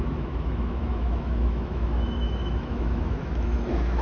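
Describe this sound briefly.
Keikyu 1000 series electric train running, heard from inside the passenger car: a steady rumble of wheels on rail.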